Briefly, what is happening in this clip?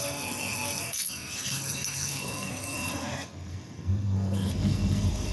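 Handling noise from metal diesel injection pump parts being reassembled.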